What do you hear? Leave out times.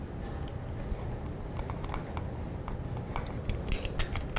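Small clicks and taps from hands and a screwdriver working on a compact industrial limit switch, its cover and screws being handled.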